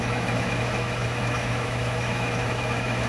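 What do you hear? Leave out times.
Metal lathe running steadily.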